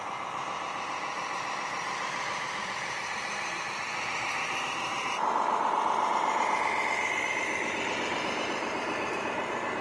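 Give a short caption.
Engine sounds from radio-controlled model trucks and heavy equipment running, a steady diesel-like drone that changes abruptly several times as one machine gives way to another.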